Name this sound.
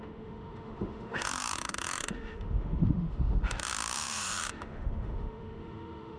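fishing reel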